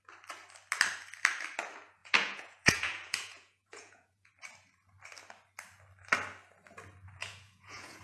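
Cooked lobster tail's shell cracking and crackling as it is pried apart by hand: a run of short, sharp cracks, then biting and chewing into the meat near the end.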